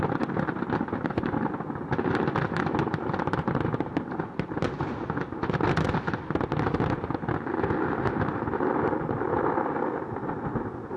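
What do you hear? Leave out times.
Large aerial fireworks shells going off in a dense closing barrage.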